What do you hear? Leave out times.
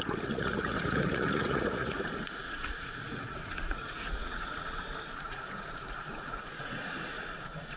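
Heard underwater.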